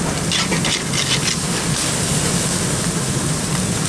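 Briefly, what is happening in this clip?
Thick tomahawk and T-bone steaks sizzling on a grill grate over glowing coals, fat crackling as it drips into the fire.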